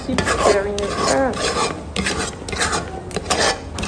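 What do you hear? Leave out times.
A spoon stirring and scraping a thick, browning milk-candy mixture against the sides and bottom of a metal cooking pot, in quick, uneven rasping strokes. The mixture is at the stage where it thickens and changes colour.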